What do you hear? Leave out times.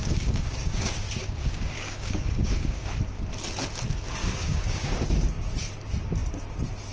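Plastic bags crinkling and foam packing rubbing as a wrapped microscope and its head are lifted out of a cardboard carton.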